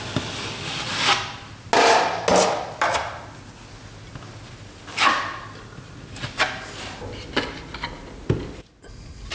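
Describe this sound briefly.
Steel drywall knife packing and scraping thick 20-minute setting-type joint compound into a hole in drywall: irregular scrapes and slaps of the blade on the mud and wall, with a few sharper knocks.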